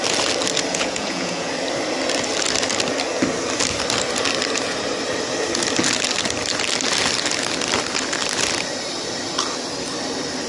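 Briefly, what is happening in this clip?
A hand-held electric hair dryer running steadily, drying long wet hair.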